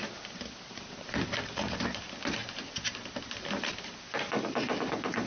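Scattered light clicks and taps of the rotating beacon's reflector being unclipped and lifted off its plastic base: a sharp click about a second in, and a quick run of ticks near the end.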